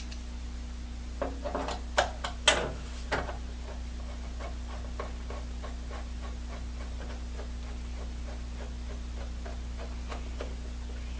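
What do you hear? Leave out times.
Small screws and a screwdriver clicking against a radio's metal bottom cover as the screws are put in.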